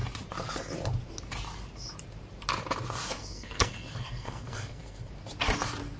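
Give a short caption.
Glossy paper pages of an album photobook being turned and handled by hand.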